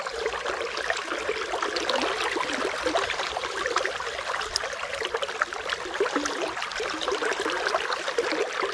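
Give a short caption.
River water flowing and babbling, a steady rushing with small splashy flickers.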